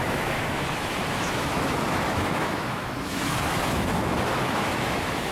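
Sea waves washing in, swelling and easing off twice.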